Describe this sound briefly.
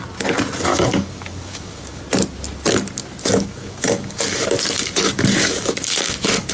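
Hands squeezing and kneading slime, giving rapid wet clicks and crackles as trapped air pops.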